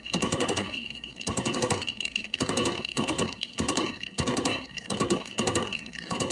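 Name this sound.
espresso machine pump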